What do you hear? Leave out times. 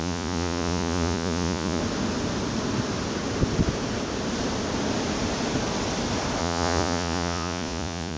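Ocean surf breaking and washing up a sandy beach: a continuous rush of foaming water that swells and eases.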